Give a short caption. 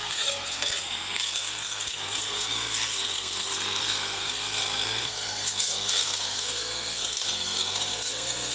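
Backpack petrol brush cutter running while it cuts through grass and weeds, its engine pitch wavering up and down throughout.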